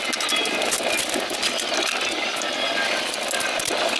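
Irregular clicks and knocks of tools and parts being handled and set down in a small workshop, with one louder knock a little after three and a half seconds in.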